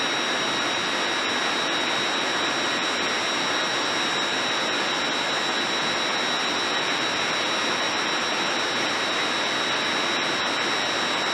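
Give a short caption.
Steady background hiss of a large railway station's train shed, with two constant high-pitched whining tones over it.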